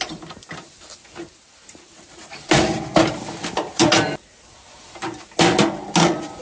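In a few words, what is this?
handling noise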